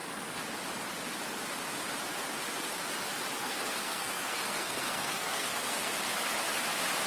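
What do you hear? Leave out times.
Water from a plaza fountain's small jets splashing into its stone basin, a steady rushing splash.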